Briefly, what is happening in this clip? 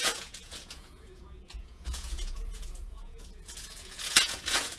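Foil trading-card pack wrappers being torn open and crinkled by hand.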